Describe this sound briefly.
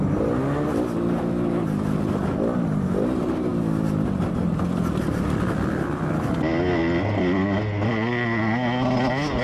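Motocross bikes revving hard on a dirt track, pitch climbing and dropping with the gear changes: first the 2012 Suzuki RM-Z250's single-cylinder four-stroke.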